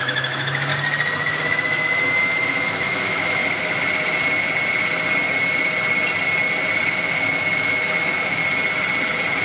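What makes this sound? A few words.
stand mixer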